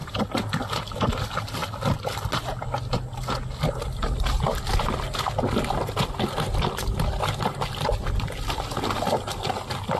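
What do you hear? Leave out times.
Bare feet treading a soaked blanket in a plastic washtub.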